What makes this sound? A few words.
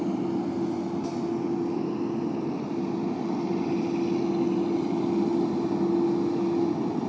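truck engine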